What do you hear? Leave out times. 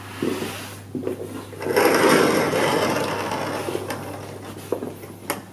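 Footsteps on a wooden stage floor, a scattering of short knocks.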